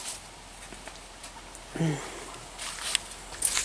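Light footsteps on a paved garden path, with a brief vocal sound about one and a half seconds in.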